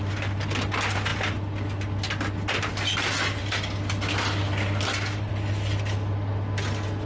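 Irregular clattering and knocking of handled objects over a steady low hum.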